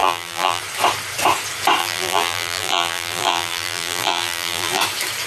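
Kitchen knife chopping a green pepper on a wooden chopping board: a steady run of sharp knocks, about two a second, a little slower near the end. Under it, a faint sizzle of sliced lamb frying in a wok over a gas flame.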